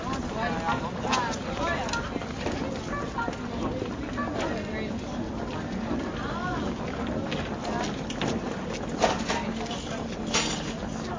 A ship is passing on the Maas; the bridge goes up to let it through. Pedestrians can pass, while people with bikes have to wait.